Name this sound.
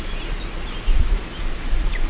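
birds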